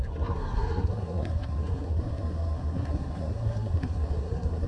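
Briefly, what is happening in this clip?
Inside the cab of a 2015 Volvo 670 semi truck under way: a steady low drone of the diesel engine and tyres on the road.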